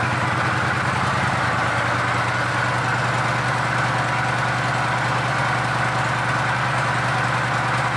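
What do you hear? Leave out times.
Kawasaki Vulcan 900 Classic's V-twin engine idling steadily.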